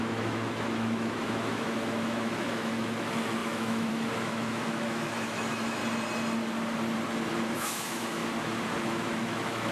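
R160 subway train standing at a station platform, its equipment giving a steady hum with several held tones. About seven and a half seconds in there is a short hiss of air.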